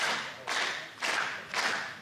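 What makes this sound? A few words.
clapping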